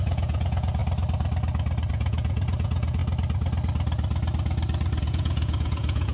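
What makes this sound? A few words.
motorcycle engine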